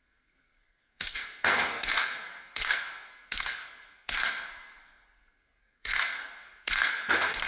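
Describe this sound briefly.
Suppressed 9mm short-barreled rifle (a Quarter Circle 10 with an Octane suppressor) firing about two dozen shots in three quick strings.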